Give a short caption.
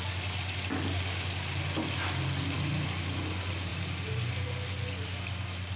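Potato curry simmering in a frying pan, the gravy bubbling and sizzling steadily over a low hum. A few sharp knocks of utensils against the pan break in.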